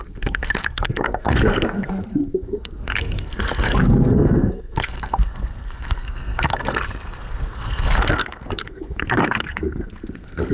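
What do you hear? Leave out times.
Water gurgling and sloshing against a camera underwater as the diver moves, with frequent irregular swishes and clicks over a low rumble.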